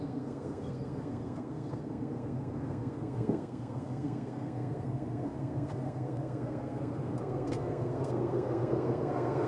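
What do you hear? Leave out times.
Steady low drone of the M/V Hyak's machinery on the ferry underway.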